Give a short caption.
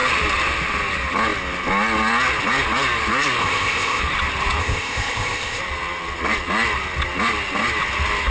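KTM 85cc two-stroke dirt bike engine running under the rider.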